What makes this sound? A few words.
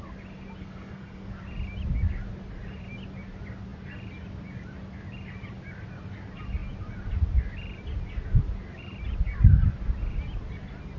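wind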